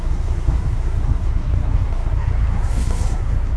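Toyota Corolla 1.4 D-4D four-cylinder turbodiesel idling, a steady low rumble heard from inside the cabin, with a brief hiss about three seconds in.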